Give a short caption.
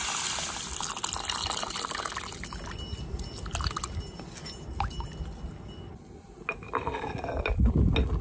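Soaked rice stirred with a wooden spoon in a stone rice pot, with the sound of water pouring and liquid moving in the pot.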